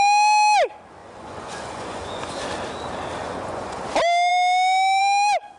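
Two long, high-pitched falsetto yells, each held on one steady pitch for about a second, sliding up at the start and dropping at the end. The second comes about three and a half seconds in. They are the call used to summon the Japanese macaques down from the mountain.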